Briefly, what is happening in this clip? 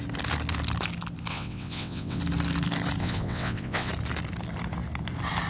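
Small plastic toy packet crinkling with sharp crackles as fingers pull and work at it to open it.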